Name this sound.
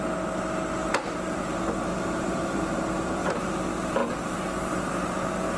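backhoe loader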